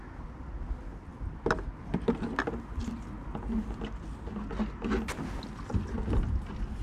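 Irregular taps, knocks and clunks of plastic fuel containers and a clear siphon hose being handled, as the hose is moved from one petrol can to another. The knocks begin about one and a half seconds in.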